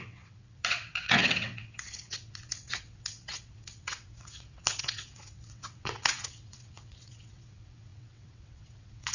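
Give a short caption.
Purple glitter slime being peeled out of a plastic container and stretched by hand, making a string of sticky crackles, pops and tearing sounds.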